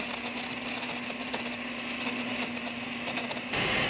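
Countertop blender motor running, chopping strawberries in milk with a steady hum and irregular crackling. About three and a half seconds in it gets louder and smoother as the fruit breaks down.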